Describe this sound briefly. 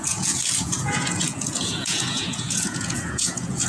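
Dry corn husks being torn and peeled off the ears by hand, giving irregular crackling and tearing snaps.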